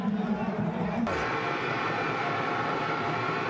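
Steady stadium background sound from a football game broadcast. A held low tone cuts off abruptly a little over half a second in and gives way to an even, steady ambient hum.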